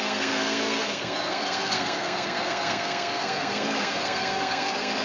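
Rally car engine held at high, nearly steady revs, heard from inside the cabin over the hiss of tyres on gravel, with a brief dip in pitch about four seconds in.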